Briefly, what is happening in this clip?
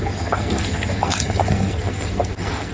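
Fish curry simmering in a clay pot, with small bubbling and splashing sounds as pieces of murrel fish are slipped in one by one, over a steady low hum.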